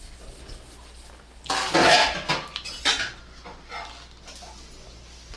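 Close-up eating noises: a few short crunching, clattering bursts as a grilled avocado sandwich is bitten and handled, the loudest about two seconds in and a brief one near the end.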